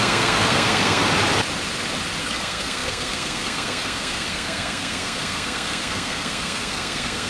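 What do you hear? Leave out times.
Waterfall cascading over limestone ledges into a pool: a steady rush of falling water.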